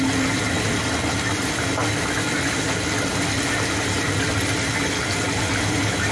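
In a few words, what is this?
boiling curry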